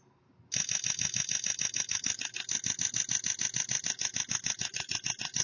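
HTC Evo 4G LTE camera app's shutter click, played through the phone's speaker, repeating rapidly at about ten a second, starting just under half a second in. This is the burst-mode shutter sound running on with the camera button stuck, though only two shots were taken.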